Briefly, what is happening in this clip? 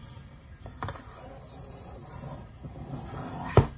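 Tomy i-SOBOT toy humanoid robot's servo motors whirring in several short spells as it works to get up from lying down. A few sharp plastic clacks come as its body knocks against the surface.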